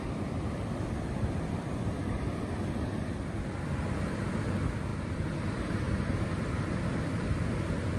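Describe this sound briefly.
Waterfall rushing: a steady, even roar of falling water.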